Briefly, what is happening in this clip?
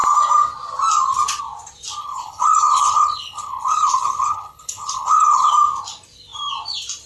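Caged zebra dove (a local Javanese perkutut) singing.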